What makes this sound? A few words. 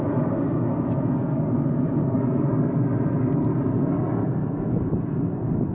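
engine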